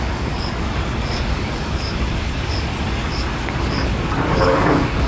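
Outdoor ambience: a steady low rumble with a short, high chirp repeating about twice a second, and a brief rustle about four and a half seconds in.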